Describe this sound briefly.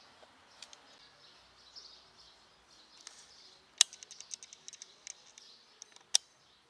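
Outdoor ambience with faint, steady high chirping in the background.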